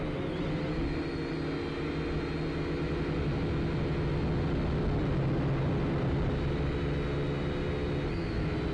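Syma X5C quadcopter's four motors and propellers buzzing steadily in flight, heard up close through its onboard camera: several whining tones over a rush of prop-wash noise, shifting slightly in pitch near the end as the throttle changes.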